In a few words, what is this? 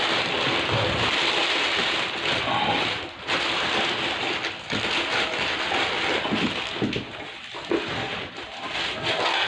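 plastic bag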